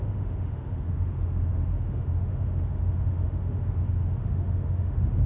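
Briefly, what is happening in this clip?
Steady low rumble of a car driving, heard from inside the cabin: engine and tyre road noise.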